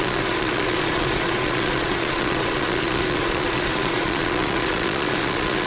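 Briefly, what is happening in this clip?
A steady, unchanging hum with several held tones over a constant hiss, like a machine or fan running.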